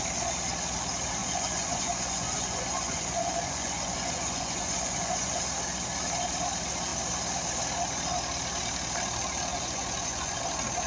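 Tractor's diesel engine running at a steady speed, driving a belt-powered wheat thresher.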